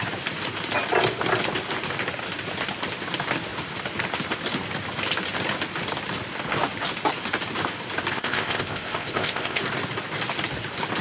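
Scattered faint clicks and taps of gloved hands handling a car window regulator and its gears in a bench vise while greasing them, with no steady machine sound.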